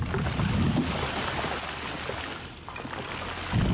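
Water sprayed from a handheld nozzle onto a microphone to imitate heavy rain: a dense, steady hiss. A heavy low rumble under it fades out about a second in and returns suddenly just before the end.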